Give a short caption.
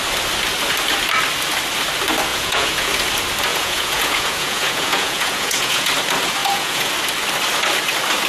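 Steady heavy rain with dense patter throughout.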